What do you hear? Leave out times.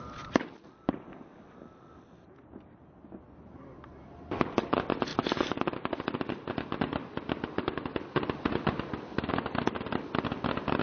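Aerial fireworks show.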